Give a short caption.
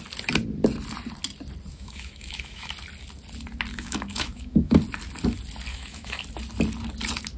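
Slime mixed with glitter, sequins and gold leaf being pressed, stretched and folded by hand, giving irregular soft crinkly crunches and squishes, with an occasional louder pop or crackle.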